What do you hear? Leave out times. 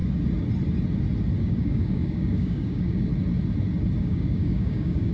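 Steady, deep cabin rumble of a Boeing 737-800 in flight, heard from a window seat just ahead of the wing: the even roar of its CFM56-7B turbofan and the airflow over the fuselage, with no change in pitch or level.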